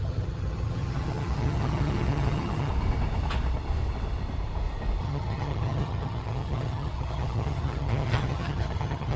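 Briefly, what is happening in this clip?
JR Freight EH500 electric locomotive and its Koki container wagons passing at speed.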